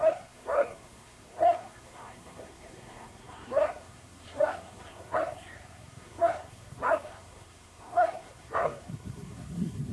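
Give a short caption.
Kelpie herding dog barking repeatedly in short sharp barks.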